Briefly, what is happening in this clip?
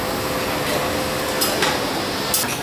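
Busy street-food eatery din.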